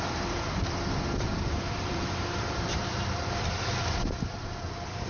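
Wind buffeting the microphone as a low, uneven rumble under a faint steady whine, with three short knocks.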